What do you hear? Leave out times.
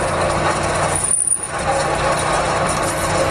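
1942 South Bend lathe running at about 400 RPM with a steady hum.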